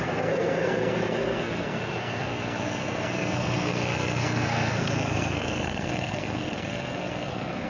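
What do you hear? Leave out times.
Street ambience of road traffic running, with people talking in the background.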